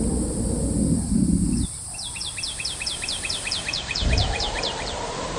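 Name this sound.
bird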